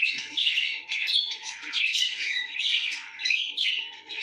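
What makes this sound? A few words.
budgerigar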